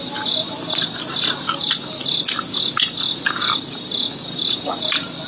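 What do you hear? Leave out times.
A high insect chirp repeating evenly and steadily in the background, with a person chewing food and scattered light clicks of a metal fork against a glass bowl.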